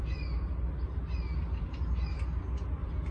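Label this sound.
bird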